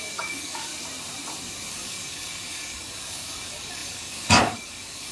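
A heavy log knocking once against a sawmill's steel log carriage as it is shifted into place: a single loud thump about four seconds in, over a steady hiss and faint voices.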